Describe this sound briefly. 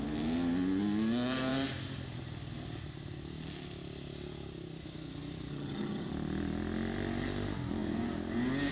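KTM dirt bike engine revving and accelerating on a dirt motocross track. The pitch climbs through the gears and drops off again and again.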